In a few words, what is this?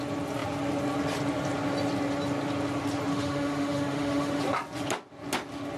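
knife chopping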